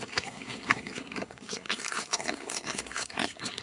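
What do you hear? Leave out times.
Close-up crunching and chewing of a crisp breaded pork cutlet roll filled with cheese, bitten and eaten by hand.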